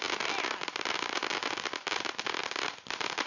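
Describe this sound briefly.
Ground fountain firework spraying sparks with a dense, continuous crackle of sharp pops.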